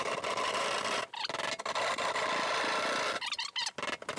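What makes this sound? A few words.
hand saw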